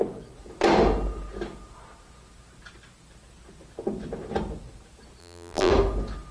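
Hand staple gun firing twice, about five seconds apart, driving crown staples over thin low-voltage wires along a garage door jamb, with faint handling clicks between the shots.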